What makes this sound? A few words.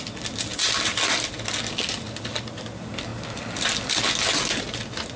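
foil wrapper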